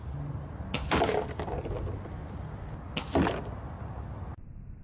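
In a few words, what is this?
air rifle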